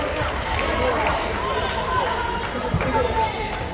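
Spectators' voices in a school gymnasium, with a basketball bouncing on the hardwood court as the shooter gets ready at the free-throw line.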